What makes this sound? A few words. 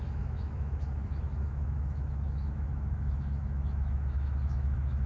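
ambient noise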